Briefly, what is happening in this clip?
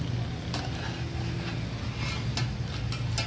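Brain masala sizzling on a large flat iron griddle, with occasional sharp clicks of steel spatulas against the griddle.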